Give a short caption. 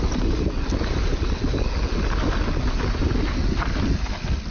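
Wind rumbling heavily on the camera microphone while riding a mountain bike downhill on a dirt trail, with scattered clicks and rattles from the bike over rough ground.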